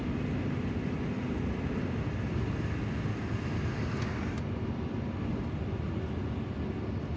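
Steady road noise heard from inside a moving car at highway speed: tyres on the road and the engine's low hum, with a faint steady tone that drops away about two seconds in.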